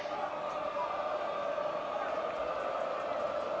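Football stadium crowd ambience: a steady murmur of many voices with no single voice standing out.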